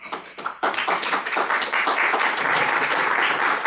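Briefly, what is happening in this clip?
Audience applauding.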